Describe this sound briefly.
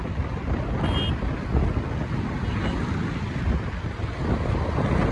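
Wind buffeting the microphone of a moving two-wheeler, with a steady rush of road and traffic noise.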